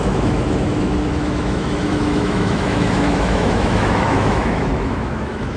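Vintage red half-cab double-decker bus driving past, its diesel engine running steadily, loudest about three to four seconds in and easing off slightly toward the end.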